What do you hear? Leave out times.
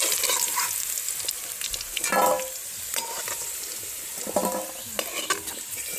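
Turmeric-coated potato cubes sizzling as they fry in a little oil in an aluminium kadai, while a metal spoon stirs and scrapes against the pan to scoop them out.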